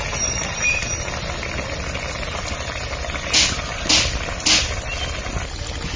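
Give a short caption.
Curry of water lily stems and small fish boiling in a wok, a steady bubbling hiss.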